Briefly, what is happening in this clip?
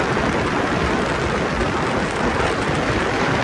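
Wind rushing over the microphone of a car driving at highway speed, mixed with tyre and road noise.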